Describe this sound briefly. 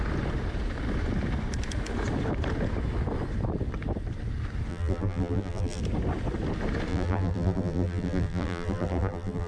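Mountain bike descending a gravel and dirt trail: wind buffeting the camera microphone over the rumble of knobby tyres on loose ground, with scattered sharp clicks and rattles of the bike over stones.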